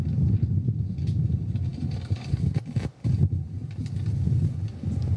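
Wind buffeting an outdoor microphone: a loud, low, fluttering rumble, with a brief drop about two and a half seconds in.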